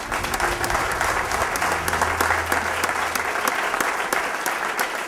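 Audience applause, breaking out suddenly, with sharp hand claps close by standing out from the crowd's clapping.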